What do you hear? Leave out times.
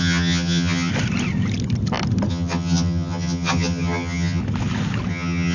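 Kayak moving over choppy water: frequent sharp slaps and splashes of water against the hull over a steady low rumble.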